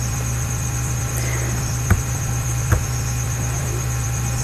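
Steady electrical mains hum with a thin high whine over it, and two short mouse clicks a little under a second apart, about two seconds in.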